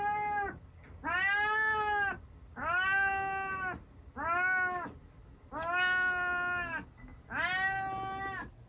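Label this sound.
cat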